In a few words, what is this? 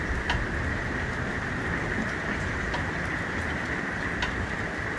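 hand tools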